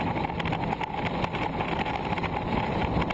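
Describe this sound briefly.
Steady wind and road noise on a moving camera travelling along a road, with a faint low hum underneath.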